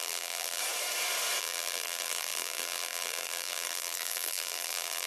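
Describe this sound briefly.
Metalworking noise from work on galvanized sheet metal: a steady scraping, rubbing hiss with many small clicks and knocks scattered through it.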